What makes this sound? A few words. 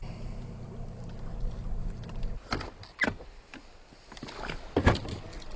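boat motor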